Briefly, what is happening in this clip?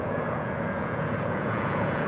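Boeing 747-400's four jet engines on final approach.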